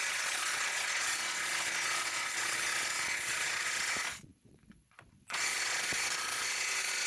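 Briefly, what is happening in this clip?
Cordless compact impact wrench hammering as it drives a lag screw into a log. It runs in three goes.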